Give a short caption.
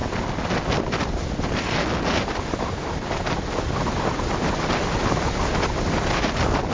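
Wind buffeting the microphone during a fast bicycle descent, a steady, loud rush of noise with constant fluttering.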